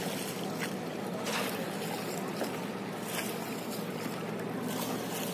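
Steady rush of river water and wind around a small wooden rowing boat under way.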